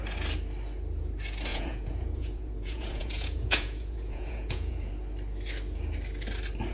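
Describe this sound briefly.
A paring knife peeling the skin off a raw sweet potato: quiet, irregular scraping and slicing strokes, over a steady low hum.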